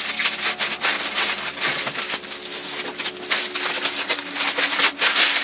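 Plastic bag crinkling and rustling in irregular crackles as it is pulled off a new electric die-cutting machine.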